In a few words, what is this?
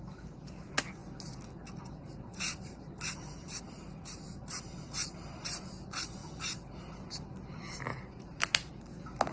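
marker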